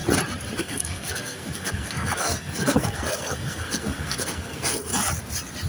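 A dog panting, amid irregular rustles and light knocks.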